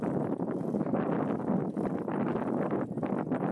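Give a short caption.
Bicycle riding noise picked up by a phone on the moving bike.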